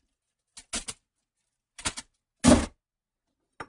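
A handful of short, separate knocks of a kitchen knife on a wooden cutting board as baby carrots are handled and sliced, with dead silence between them.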